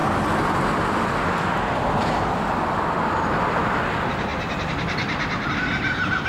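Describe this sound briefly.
NSW 38 class steam locomotive 3801, double-heading, getting under way: a steady rush of steam.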